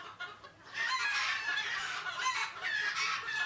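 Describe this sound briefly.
A flock of red junglefowl clucking and chirping almost without pause, many birds calling over one another in short, high calls.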